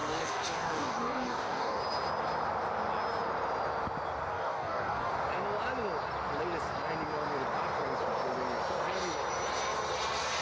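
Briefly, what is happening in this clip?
The 90 mm electric ducted fan of a Freewing F-18 RC jet flying at about half throttle gives a steady rushing whine with a thin high fan tone.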